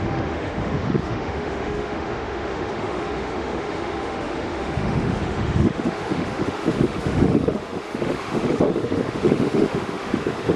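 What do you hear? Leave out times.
Wind buffeting the camera's microphone: a low rushing noise that swells and drops in uneven gusts.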